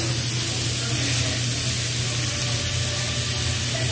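Meat sizzling on a tabletop Korean BBQ grill over a steady low hum, with a single light click near the end.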